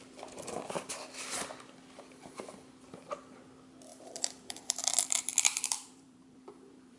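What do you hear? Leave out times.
Cardboard gift box of a toy flying spinner being handled and opened.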